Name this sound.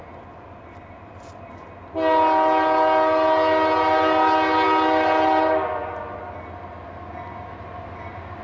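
train horn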